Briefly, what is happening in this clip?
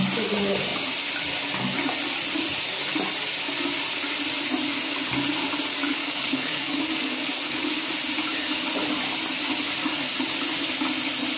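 Bathroom tap running steadily into the sink.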